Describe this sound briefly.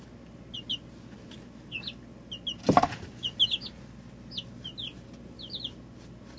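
Two-week-old pullet chicks peeping: short high peeps, often two at a time, scattered throughout.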